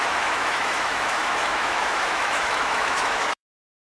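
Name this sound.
rain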